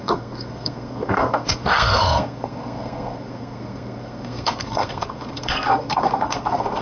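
Close-up eating and drinking mouth sounds: a few small clicks, a loud short breathy burst about one and a half seconds in, then soft wet clicks of chewing and slurping raw shellfish from its shell.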